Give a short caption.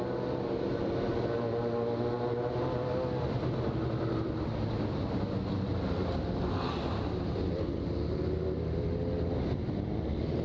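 Yamaha XJ6's inline-four engine running as the bike rides along at low speed, its pitch slowly rising and falling with the throttle.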